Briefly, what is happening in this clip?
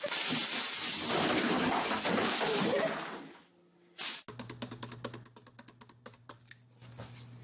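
A loud hissing rush of noise.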